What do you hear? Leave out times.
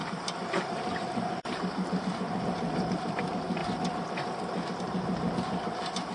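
A small boat's engine idling steadily, with light clicks and knocks over it.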